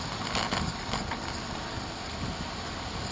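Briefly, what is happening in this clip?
Low, muffled rumble of wind and road vibration on a handlebar-mounted GoPro Hero 2 while a bicycle rides through wet city traffic.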